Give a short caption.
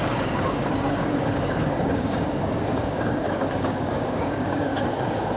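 Miniature park train with open passenger carriages rolling past close by, a steady rumble of wheels on the narrow-gauge track.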